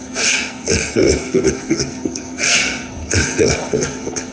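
A man laughing in short, breathy bursts.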